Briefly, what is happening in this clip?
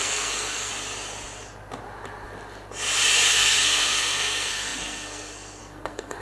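Breaths blown by mouth into the valve of an inflatable clownfish pool toy: five long, airy hissing puffs, each starting strong and fading out, with brief pauses for inhaling between them.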